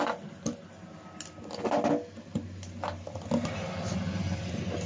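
A screwdriver and fingers clicking and scraping against the plastic rear housing and brush holders of a DeWalt angle grinder, the grinder itself not running. A few sharp clicks, the loudest about two seconds in.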